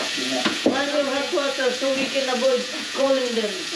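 Kitchen faucet running a steady stream into a stainless steel sink bowl and down its drain, a continuous hiss, with people talking over it.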